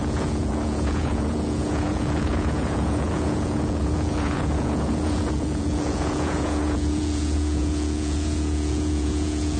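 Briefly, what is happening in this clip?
Small outboard motor driving an open motorboat under way, running with a steady drone, with wind on the microphone and water rushing past the hull.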